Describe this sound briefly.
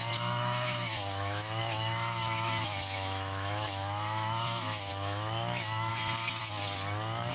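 Backpack brush cutter engine running at high revs while cutting grass.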